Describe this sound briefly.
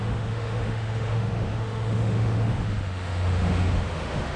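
Fishing boat's engine running at speed under a rush of water spraying past the hull.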